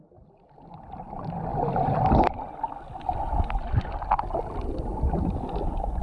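Muffled underwater sound picked up by a GoPro submerged in the sea: water rumbling and sloshing around the camera, with scattered bubble pops and clicks as swimmers move nearby. It drops almost to quiet as the camera goes under, then swells over the next second or two.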